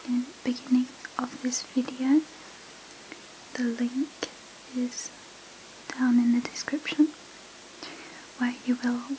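A woman's soft-spoken voice talking quietly close to the microphone in short phrases with brief pauses.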